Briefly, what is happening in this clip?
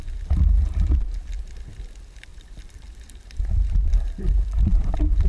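Muffled underwater sound picked up through a camera's waterproof housing: irregular low rumbles and thumps of water moving around the camera, with a few faint clicks.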